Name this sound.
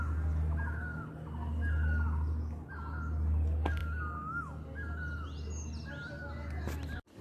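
barbet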